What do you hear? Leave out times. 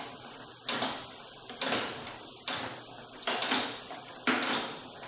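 Sewer inspection camera's push cable being fed by hand into a drain line.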